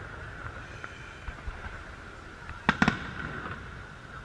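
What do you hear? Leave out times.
Aerial firework shells bursting overhead.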